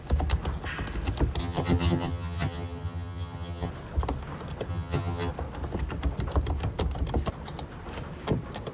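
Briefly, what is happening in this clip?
Typing on a computer keyboard: a quick, uneven run of key clicks, with a faint steady hum under the later part.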